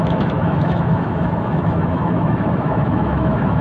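Steady road noise from inside a car cruising on a highway: the drone of tyres and engine, deep and even throughout.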